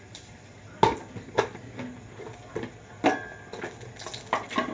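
Mustard oil sizzling faintly in a metal karahi around a few whole cumin seeds and a bay leaf. Over it come several sharp knocks and clinks of containers being set down on the counter, the loudest about a second in and a cluster near the end.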